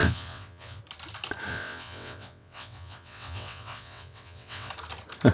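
Typing on a computer keyboard: a run of quick, faint key clicks as a short phrase is typed.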